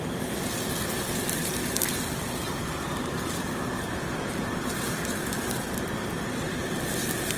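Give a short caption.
Turkey-fryer oil fire burning out of the pot: a continuous rushing noise.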